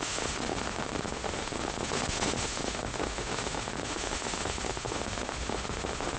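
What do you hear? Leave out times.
Steady rain pattering on an umbrella overhead and on the rice paddy around it: an even hiss, thick with fine drop ticks.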